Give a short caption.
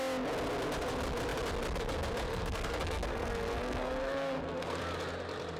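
Hyundai Genesis coupe accelerating hard past the microphone, very loud, its engine note climbing through the revs with a rapid crackle.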